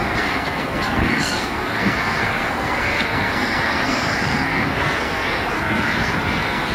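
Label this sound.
diesel locomotive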